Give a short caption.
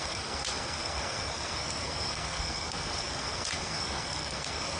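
Campfire crackling with scattered sharp pops, over a steady hiss, while crickets keep up a constant high trill.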